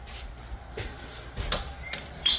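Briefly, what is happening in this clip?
A door being handled.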